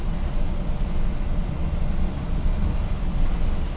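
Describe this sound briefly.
Cabin noise inside a MAN NL243 CNG city bus under way: a steady low drone from the engine and drivetrain with road rumble, and a few short clicks from the interior along the way.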